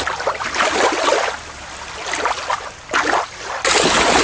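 Splashing in shallow water as a plastic orca toy is dashed and dragged through it by hand, in irregular bursts with a quieter stretch in the middle and the loudest splashing near the end.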